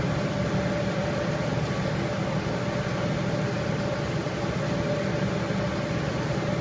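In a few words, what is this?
machine hum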